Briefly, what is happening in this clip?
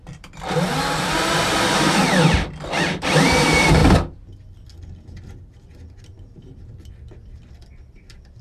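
A power drill runs in three bursts.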